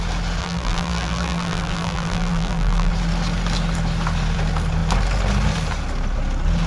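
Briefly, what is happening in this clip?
Hägglunds Bv206 tracked all-terrain carrier driving up out of a wet ditch onto a bank, its engine running steadily under load.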